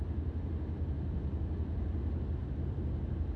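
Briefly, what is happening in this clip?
Steady low rumble of a car driving along the road, engine and tyre noise.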